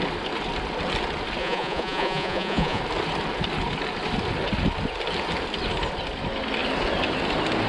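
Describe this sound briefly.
Steady wind and road noise on the camera microphone of a slow-climbing road bike, with a few low buffeting thumps.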